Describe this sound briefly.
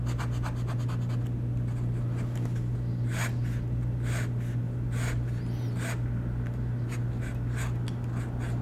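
Esterbrook Estie fountain pen nib scratching faintly across sketchbook paper in a run of short strokes and quick scribbled hatching, with a few louder scratches among them, over a steady low hum.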